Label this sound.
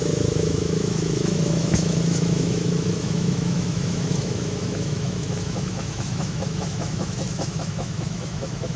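engine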